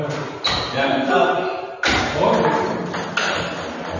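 People talking in the background, with a few sharp clicks of a table tennis ball.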